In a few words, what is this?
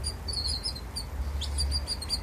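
finch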